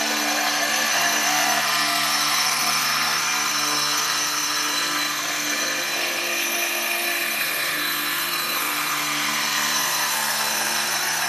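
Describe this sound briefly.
Large radio-controlled model helicopter's motor and rotor running with a steady whine and a swirling, phasing wash.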